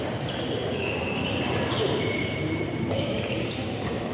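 Badminton hall during practice on several courts: short high-pitched squeaks of shoes on the court floor and the hits and thuds of play, with voices in the background.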